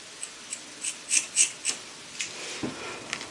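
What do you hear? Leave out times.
Scissors snipping at the shoulder straps of a dress.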